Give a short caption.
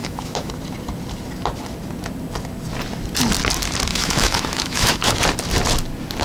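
Crinkling and rustling as a clear plastic sheet protector and a fabric project bag are handled.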